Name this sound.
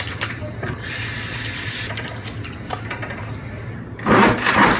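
faucet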